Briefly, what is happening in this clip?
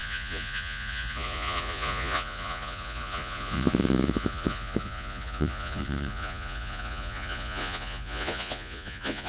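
Battery-powered Thomas & Friends toy engines running, a steady small-motor whir with gear rattle as the engines strain against each other on plastic track.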